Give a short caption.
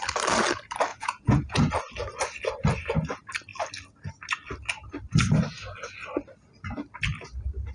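Someone biting and chewing crisp papad with rice, close to the microphone.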